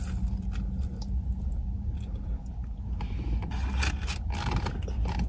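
Food packaging rustling, crinkling and scraping as it is handled, in a run of crackly bursts from about three seconds in, over a steady low hum inside a parked car.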